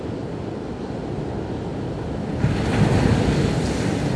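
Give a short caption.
Surf breaking and washing up a cobble beach in a steady rushing wash.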